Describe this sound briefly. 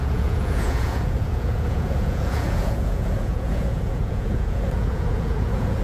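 Engine drone and road noise inside a semi-truck's cab while driving on the highway.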